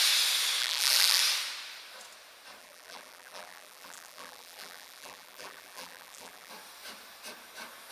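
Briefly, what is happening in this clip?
Steam locomotive LNER K4 three-cylinder 2-6-0 starting away.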